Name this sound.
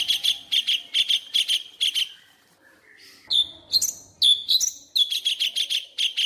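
songbird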